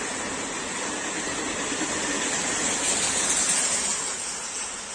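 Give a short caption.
A container freight train's flat wagons rolling past at speed.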